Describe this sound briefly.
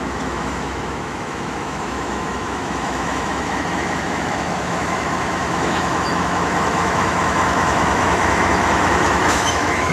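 Norfolk Southern GE diesel-electric locomotives, a D9-40CW and an ES40DC 'GEVO', pulling a freight train slowly past, their engine rumble and wheel noise growing louder as the lead cab comes alongside.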